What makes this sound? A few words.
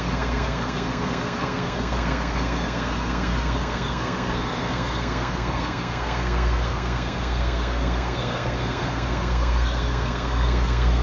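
motor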